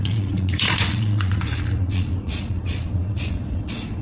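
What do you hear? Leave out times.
A Rust-Oleum camouflage spray can being shaken.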